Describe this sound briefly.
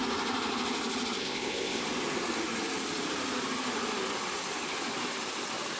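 Peppercorn A1 Pacific steam locomotive Tornado, a three-cylinder 4-6-2, approaching and passing with its train.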